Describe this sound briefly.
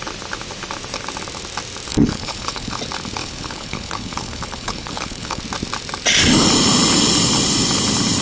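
Gas burner of a model steam boiler being lit.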